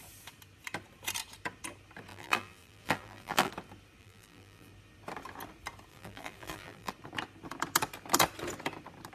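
Hollow plastic parts of a scale model airliner clicking and knocking as the tail fin is pressed onto the fuselage by hand. There are scattered taps at first, then a quick run of clicks from about halfway through.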